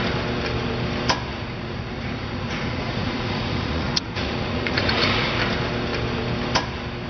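Wexxar BEL290H case packing machine running: a steady hum from its motors and conveyors, sharp clacks about every two and a half seconds, and two hissing spells as it handles a corrugated case.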